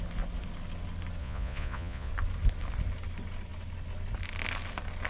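Small hatchback creeping forward at low revs, a steady low rumble with scattered light crackles and clicks.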